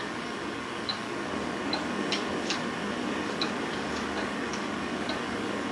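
Pendulum wall clock ticking faintly, about one tick a second, over a low steady room hiss.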